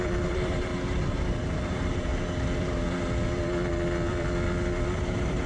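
Yamaha DT 125 X's two-stroke single-cylinder engine running under way at a steady note, over a low rumble.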